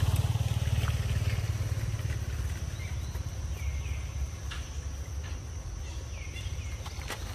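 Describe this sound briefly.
Outdoor forest ambience: a steady high-pitched drone over a low rumble.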